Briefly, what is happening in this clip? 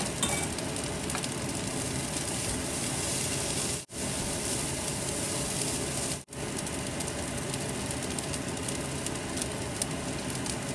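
Fried rice with corn and diced vegetables sizzling in a nonstick wok as a spatula stirs and turns it, a steady frying hiss.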